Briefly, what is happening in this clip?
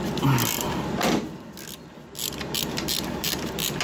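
Metal hand tools clicking, clinking and knocking at scattered moments as fasteners and a shield are worked loose under a car.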